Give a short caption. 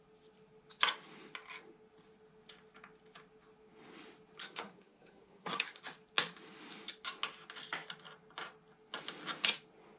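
Hands working on road bike handlebars and a brake-shift lever with small tools: scattered sharp clicks and taps.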